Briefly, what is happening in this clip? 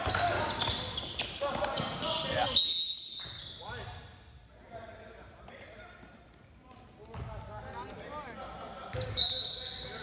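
A basketball bouncing on a sport court, with scattered shouting from players and spectators, echoing in a large gym.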